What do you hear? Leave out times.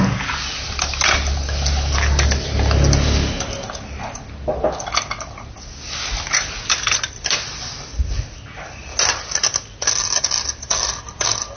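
Handling noise from a die-cast scale model truck being turned over in the hand: scattered clicks and light knocks of its metal and plastic parts.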